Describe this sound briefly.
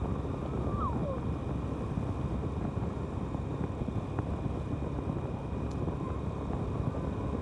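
Motorcycle running at a steady cruising speed, heard from on board: a continuous low drone of engine and rushing air that stays even throughout.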